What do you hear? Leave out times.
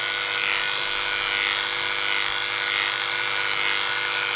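Electric dog grooming clippers with an attachment comb running steadily with an even, unbroken hum while skimming through a long, soft coat.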